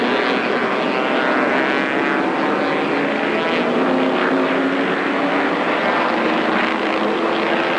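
Race car engine running at speed on the track, a continuous drone that holds nearly the same pitch throughout.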